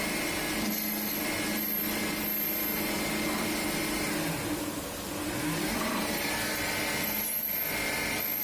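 CNC machine cutting an engine valve, its motor and spindle running with a steady, loud whine of several held pitches, with coolant splashing over the work. The machine's tone steps up right at the start and shifts a little about halfway and again near the end.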